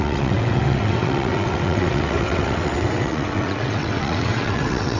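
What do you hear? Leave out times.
Road traffic: a steady low engine rumble of passing vehicles.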